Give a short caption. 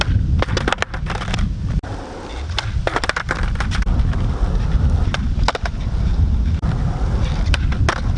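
Skateboard wheels rolling on rough asphalt, with several bursts of sharp wooden clacks as the tail is popped for kickflip attempts and the deck slaps and clatters onto the court.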